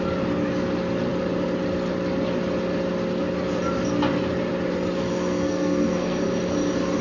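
A steady low mechanical hum from a motor or appliance, with a few faint, brief higher tones over it.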